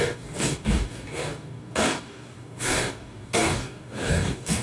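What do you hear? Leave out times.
A man breathing hard and forcefully from the exertion of a burpee and kettlebell swing and squat circuit.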